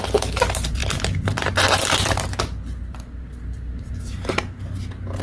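Foil booster-pack wrapper being torn open and crinkled by hand, a dense crackling with sharp snaps for about three seconds, then near quiet with a small click or two as the cards are handled.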